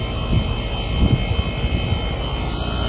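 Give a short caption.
LG air conditioner's outdoor unit running steadily, compressor and condenser fan, while it is being charged with refrigerant and the suction pressure is still low.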